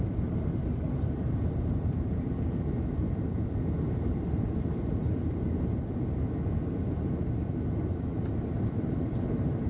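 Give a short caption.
Boeing 737 cabin noise in the climb: the turbofan engines and the rush of air past the fuselage make a steady, deep noise, with a faint steady whine above it.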